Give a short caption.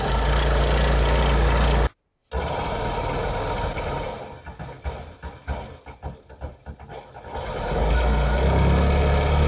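Ryobi variable-speed scroll saw running with no workpiece, its blade going up and down.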